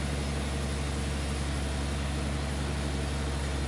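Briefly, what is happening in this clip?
Large band sawmill running as its blade cuts lengthwise through a suar wood log: a steady machine drone with a low hum.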